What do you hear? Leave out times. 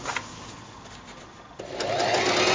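Electric sewing machine stitching a seam in two runs.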